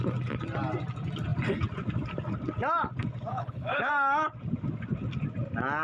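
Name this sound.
human voice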